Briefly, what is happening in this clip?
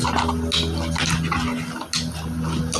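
Close-up chewing of a mouthful of mango chicken salad: irregular wet mouth clicks and smacks, over a steady low hum.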